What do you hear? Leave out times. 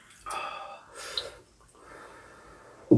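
Eating sounds at a table: slurping and sucking of glass noodles and broth, in a few short bursts.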